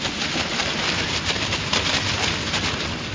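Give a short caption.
Plastic bag crinkling and rustling steadily as it is shaken to coat tailor fillets in flour and chili flakes.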